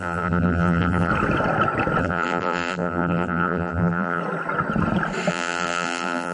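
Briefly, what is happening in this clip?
Underwater recording during a scuba dive: a diver's regulator breathing.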